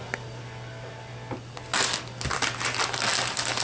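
Plastic bait packs of soft-plastic jig trailers crinkling as they are handled and stacked. The crinkling starts about halfway in, after a quiet stretch broken by a single light click.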